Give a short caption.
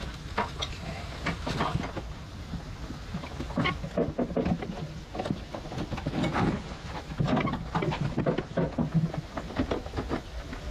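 Irregular clicks and knocks of hands working in a car's engine bay, working the brake master cylinder and ABS module assembly loose and lifting it out.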